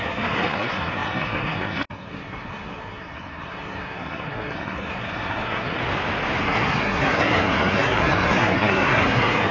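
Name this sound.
ocean waves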